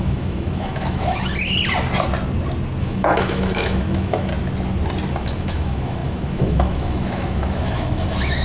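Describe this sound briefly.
Old steel electric-guitar strings being pulled free at the bridge and tailpiece of a Fender Jaguar: faint scattered scraping and rustling of the loose strings, with a few small metallic clicks, over a low steady hum.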